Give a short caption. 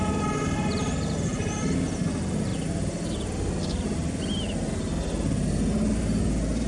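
Outdoor ambience.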